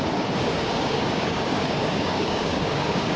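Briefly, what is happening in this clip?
Waterfall's falling water, a loud, steady rush that holds the same level throughout.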